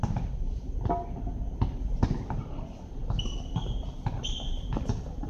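Basketball bouncing on an outdoor hard court, irregular thuds of the ball during play, with a few brief high squeaks partway through.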